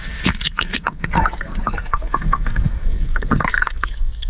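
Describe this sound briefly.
Water sloshing and gurgling.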